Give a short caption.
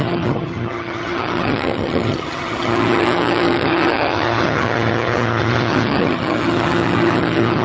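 Bosch Rotak 34R corded electric rotary mower's 1300 W motor and blade running while cutting long grass.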